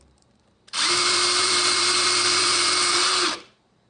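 Handheld electric pencil sharpener's motor running loud and steady with a constant whine while grinding a pencil, starting about a second in and cutting off abruptly after about two and a half seconds.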